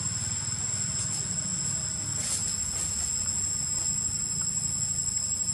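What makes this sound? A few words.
insects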